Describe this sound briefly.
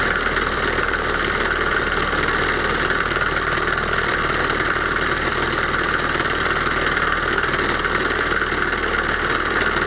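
Pietenpol Air Camper's engine and propeller running steadily in flight, with wind rushing over the wing-mounted camera, loud and even throughout.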